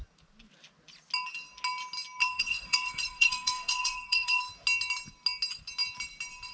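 A metal bell of the cowbell kind, clanking in an uneven rhythm of a few strikes a second from about a second in. A short dull bump comes right at the start.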